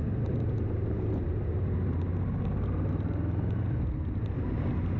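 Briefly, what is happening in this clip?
Ducati Monster S2R's air-cooled L-twin engine running at low revs while the bike creeps along in slow traffic. The pitch steps up a few times as it pulls forward.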